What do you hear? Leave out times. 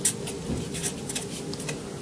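Marker pen scratching across paper in a quick run of short, irregular strokes as words are handwritten.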